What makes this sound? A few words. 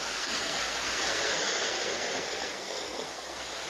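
sea waves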